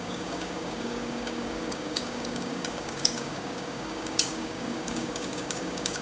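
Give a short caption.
Light metallic clicks and taps from a B-flat trumpet's valve block as its third piston valve is fitted into the casing and turned so its valve guide lines up. A low steady hum runs underneath.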